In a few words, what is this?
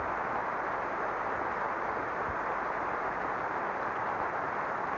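noise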